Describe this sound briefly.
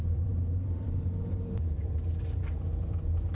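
A car driving: a steady, loud low rumble of engine and road noise.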